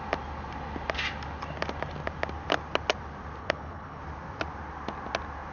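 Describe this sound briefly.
SNCF X 72500 diesel railcar's engine running as it draws away along the track: a low steady rumble that fades a little, with scattered sharp clicks over it.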